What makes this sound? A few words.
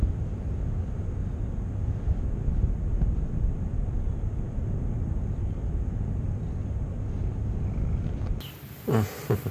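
rumble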